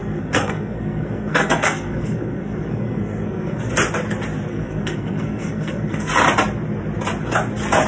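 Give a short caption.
A handful of short knocks and rustles from something being handled, over a steady low electrical hum.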